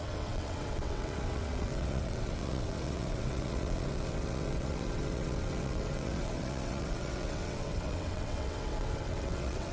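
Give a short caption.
Harley-Davidson Pan America 1250 Special's liquid-cooled Revolution Max V-twin running through its stock muffler while under way.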